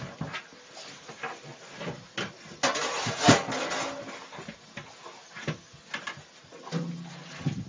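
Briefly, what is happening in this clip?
A dog shifting about on a wooden sauna bench: scattered clicks and knocks from claws and body on the boards, with several longer noisy bursts between them.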